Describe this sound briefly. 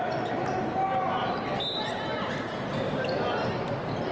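Basketball being dribbled on a hardwood gym floor, amid voices of players and onlookers, all echoing in a large indoor hall.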